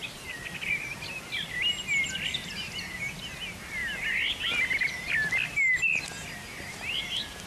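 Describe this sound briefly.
Several birds singing, with many short chirps and trills overlapping, over a faint low background rumble.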